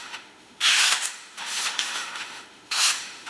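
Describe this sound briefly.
A freshly sharpened, razor-sharp folding knife slicing through thin phone book paper.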